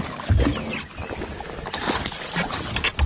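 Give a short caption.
A hooked fish splashing at the surface beside a boat.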